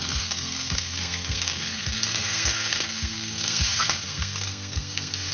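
Chopped onions sizzling as they hit hot oil in a kadhai, the frying hiss starting suddenly and staying steady while a spatula stirs them.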